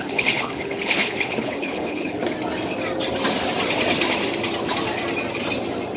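Saloon noise inside a Scania L94UB single-deck bus: the diesel engine's steady drone, with light rattles and knocks from the bus's fittings.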